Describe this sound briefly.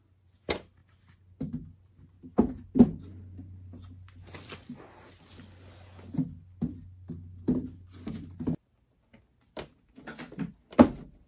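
Filter panels and plastic housing of an air purifier being handled and fitted together: a string of knocks, clicks and taps.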